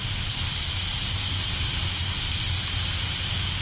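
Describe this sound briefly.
Motorcycle riding on the road: steady wind rush over the rider-mounted camera's microphone with the engine's low drone underneath.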